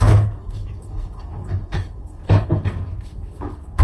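Two thumps, about two seconds apart, of doors or cupboards being shut. One of them is a wooden interior door closing.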